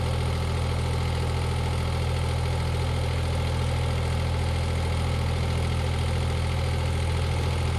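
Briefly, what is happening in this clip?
New Holland 3630 tractor's three-cylinder diesel engine running steadily while powering the hydraulics that lift the infielder's bin.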